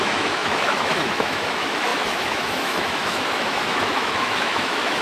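Creek water rushing steadily over and through a beaver dam of sticks and mud.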